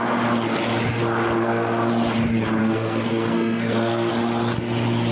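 Lawn mower engine running at a steady speed, a constant droning hum.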